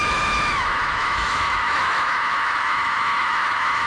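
A woman screaming: one long held scream at a steady high pitch that turns ragged about a second in.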